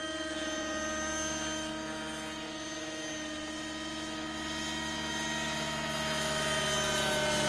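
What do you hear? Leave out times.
Align T-Rex 600N nitro RC helicopter in aerobatic flight: its OS .50 Hyper glow engine with MP5 muffler whines steadily along with the rotor.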